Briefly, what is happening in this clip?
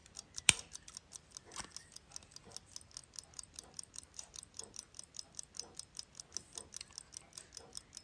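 Pocket watch running close up.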